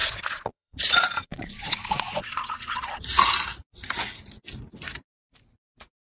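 Kiwi being mashed with a stainless-steel muddler in a glass, then shaved ice spooned in, heard as a run of short wet squishing and crunching bursts. Near the end the sound thins to a few faint soft clicks.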